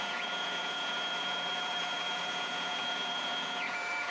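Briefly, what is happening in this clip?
Creality Ender 4 3D printer running a print: its stepper motors whine in several steady high tones over the hum of the print-head fans as the head traces the outline.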